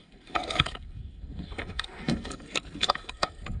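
Irregular light knocks and clicks over a low rumble, from movement and handling aboard an aluminium boat, with a short exclaimed "ah" near the start.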